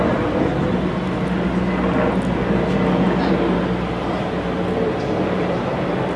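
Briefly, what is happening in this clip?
Open-air cricket ground ambience.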